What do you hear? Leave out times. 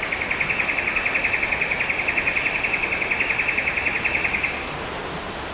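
Steady rush of a rainforest stream.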